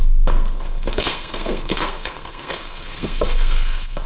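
Clear plastic shrink wrap being torn off a Panini Prizm football card box and crinkled in the hands: a run of irregular crackles and rips, loudest in the first second.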